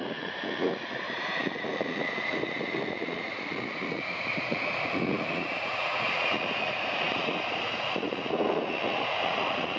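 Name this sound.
jet engine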